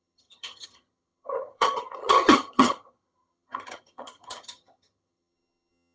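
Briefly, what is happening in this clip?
Metal pots and kitchen utensils clattering and clinking in a series of short knocks.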